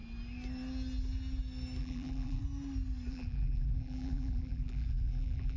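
E-flite Ultimate 3D's electric motor and propeller buzzing steadily as the biplane hovers nose-up, its pitch wavering slightly up and down as the throttle is worked. A low rumble of wind on the microphone lies under it.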